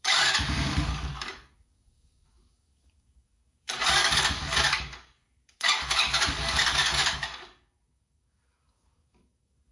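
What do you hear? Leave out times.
Small engine of a Chinese four-wheeler (ATV) cranking in five separate start attempts.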